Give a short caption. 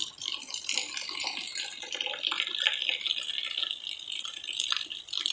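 Steady rain falling, dense with the ticks of close drops spattering, as water runs off the roof edge.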